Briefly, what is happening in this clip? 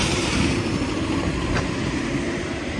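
Street traffic: a vehicle passes.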